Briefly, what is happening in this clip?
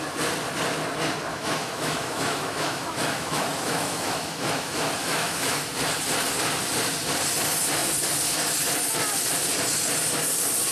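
Ol12-7 steam tank locomotive starting away with a train: rhythmic exhaust chuffs.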